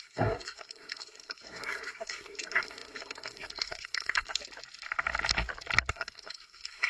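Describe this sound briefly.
Underwater water noise of gurgling and sloshing around a submerged camera.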